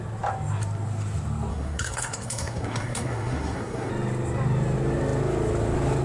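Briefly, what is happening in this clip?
Metal hand tools lightly clinking against a Kawasaki Barako's cylinder head while its valve clearances are being adjusted.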